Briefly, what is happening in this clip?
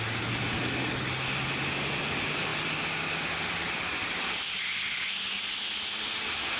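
Motorcycle engine running under steady loud wind rush on the microphone while riding.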